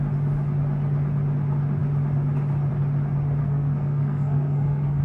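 Usha sewing machine running steadily as fabric is stitched: a constant, even hum.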